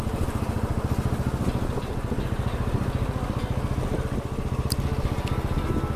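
Motorcycle engine running steadily while the bike rides along, a dense low rumble with rapid pulsing.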